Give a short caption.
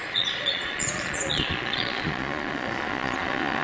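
Small birds chirping and calling in the trees, many short high calls throughout.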